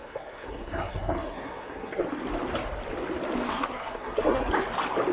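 A fairly swift, shallow river current rushing steadily, with splashes and scattered knocks from people wading across it.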